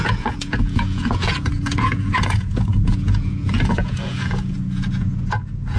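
Plastic trim cover around a rearview mirror stem being pressed back up into place by hand: scattered plastic clicks and scrapes over a steady low hum.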